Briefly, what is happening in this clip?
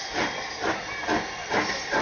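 LMS Stanier Black 5 4-6-0 steam locomotive pulling away light engine.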